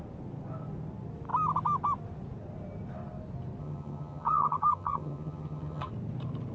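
Zebra dove (perkutut) cooing: two short phrases of four or five quick, clipped coo notes, about three seconds apart, over a steady low hum. A few sharp clicks near the end.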